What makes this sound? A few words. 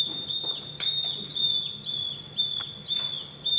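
whistle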